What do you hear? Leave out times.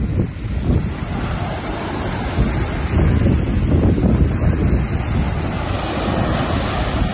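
Small lake waves breaking and washing up a sand-and-pebble beach, in repeated surges.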